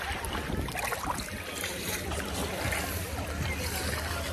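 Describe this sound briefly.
Sea water lapping and splashing around swimmers, with scattered short splashes over a steady low rumble.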